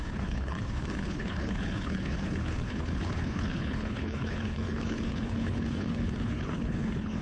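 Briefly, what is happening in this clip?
Briggs & Stratton LO206 single-cylinder four-stroke kart engine running flat out under racing load, heard onboard, its note rising and falling a little through the corners.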